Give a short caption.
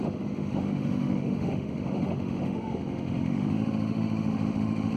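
Diesel-electric locomotive engine of a Rumo GE C30-7 running steadily while shunting a cut of wagons.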